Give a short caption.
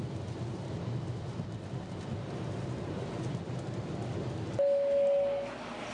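Steady low road and rain rumble inside a car driving on a rain-soaked highway.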